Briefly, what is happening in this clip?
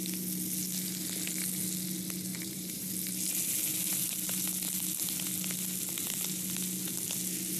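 Todak (needlefish) pieces frying in butter in a small nonstick pan over a solid-fuel camp stove: a steady sizzle with crackling pops.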